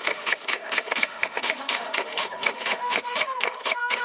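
Kitchen knife chopping red onions on a wooden cutting board: quick, even knocks of the blade on the board, about five a second.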